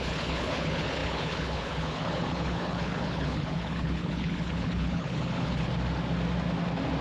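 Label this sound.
lifeboat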